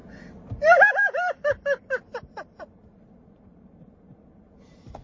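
A man laughing hard: a run of about eight quick pitched 'ha' pulses starting about half a second in and fading out over two seconds. The rest is quiet apart from a single faint click near the end.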